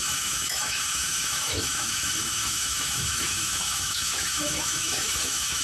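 Spoon stirring okroshka in a stainless steel pot, a few faint clicks of the metal spoon against the pot over a steady faint hiss.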